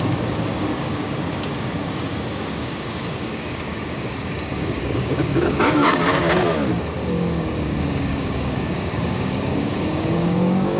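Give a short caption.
Car driving at road speed, heard from inside the cabin.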